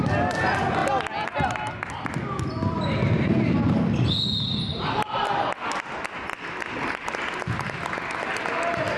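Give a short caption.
Gym game noise: many voices of players and spectators talking and calling out over a basketball bouncing on the hardwood floor, with repeated short knocks.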